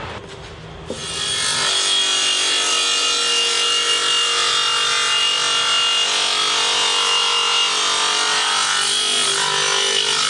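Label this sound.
table saw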